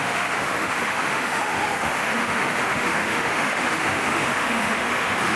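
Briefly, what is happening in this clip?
Audience applauding: steady, dense clapping with no letting up.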